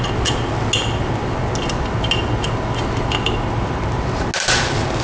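Light metallic clicks and ticks as the blue charging hose's fitting is screwed by hand onto the piercing valve on the refrigerator compressor's process tube, with a sharper double click a little before the end, over a low steady hum.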